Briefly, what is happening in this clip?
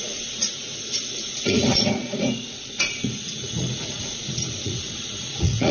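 Cookware handling at a gas stove.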